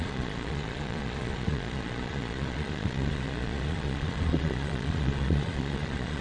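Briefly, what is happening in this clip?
Steady low rumble inside a moving car's cabin: road and wind noise while driving through a sandstorm.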